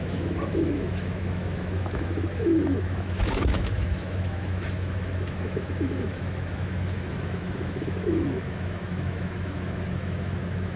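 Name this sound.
pigeon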